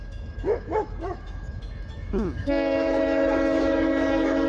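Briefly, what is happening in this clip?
Diesel locomotive air horn on a New England Central engine.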